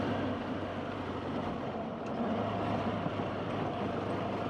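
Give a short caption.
Big trail motorcycle engine running under way off road, its note rising and falling with the throttle over a steady rush of noise.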